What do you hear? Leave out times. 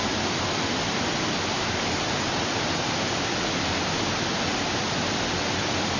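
Havasu Falls and the travertine cascades below it pouring into the pools: a loud, steady rush of falling water.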